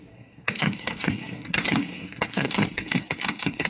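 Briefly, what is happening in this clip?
Rifle gunfire at a firing range.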